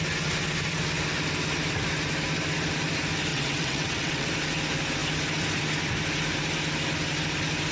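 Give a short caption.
Fruit-caviar production machine running.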